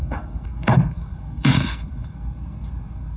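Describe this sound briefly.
Kitchen knife chopping on a cutting board: a run of evenly spaced knocks.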